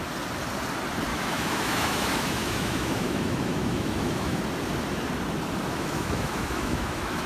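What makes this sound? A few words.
surf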